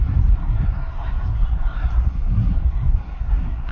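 Wind rumbling on the microphone, with a few faint short calls over it.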